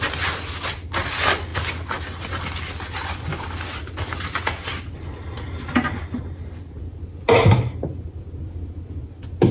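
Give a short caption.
A spoon and a steel measuring cup scrape and knock against a bowl while fruit mash is scooped out and dropped onto cloths.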